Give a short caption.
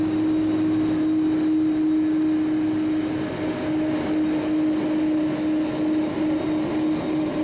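Cargojet Boeing 767 freighter's twin jet engines running at taxi power as the aircraft rolls past close by: a steady whine over a broad hiss.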